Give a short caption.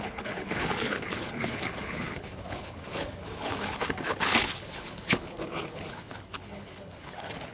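Irregular rustling and crackling, with a few sharp clicks.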